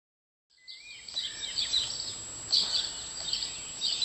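Small garden birds chirping and singing, starting just under a second in after silence, over a steady high-pitched tone.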